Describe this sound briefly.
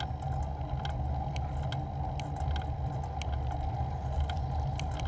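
Riding noise from a bicycle on a tarmac road.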